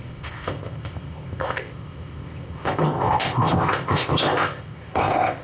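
Dishes and plastic containers clattering and rattling as they are set into a dishwasher's wire rack. The rattling starts about halfway through and goes on for a couple of seconds, followed by one sharper knock near the end.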